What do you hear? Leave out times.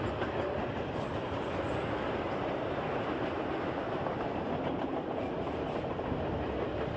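Mixed freight train cars rolling past at steady speed: continuous wheel-on-rail noise with clickety-clack.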